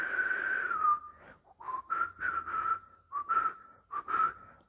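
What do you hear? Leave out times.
A person whistling a slow tune alone, unaccompanied, in phrases of long held notes and short runs of quick notes, with brief pauses between phrases.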